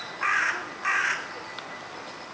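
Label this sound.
crow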